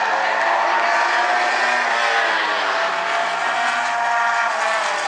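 Several Bumblebee-class compact race cars running together in a pack around the oval, their engines droning steadily with overlapping pitches that shift slightly as they go.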